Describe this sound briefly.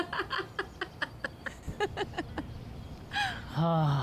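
A man and a woman laughing together: a quick run of short laughs.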